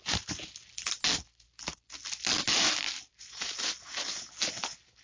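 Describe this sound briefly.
Bubble wrap being pulled and crinkled by hand around a cardboard box, in irregular rustling bursts.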